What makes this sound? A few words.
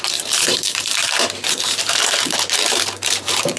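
foil wrapper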